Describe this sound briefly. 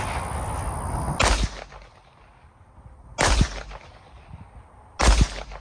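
Glock 30 pistol firing .45 ACP rounds one at a time.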